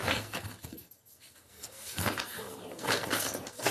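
Thin plastic carry bag rustling and crinkling as a hand rummages through the vegetables inside it, with a short lull about a second in.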